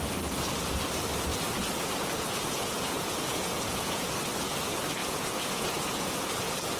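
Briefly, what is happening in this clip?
Steady rain falling on leafy trees, an even hiss of drops on wet leaves.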